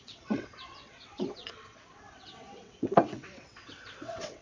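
A man drinking from a steel tumbler and setting it down on a wooden table, with a sharp knock about three seconds in. Small birds chirp repeatedly in the background.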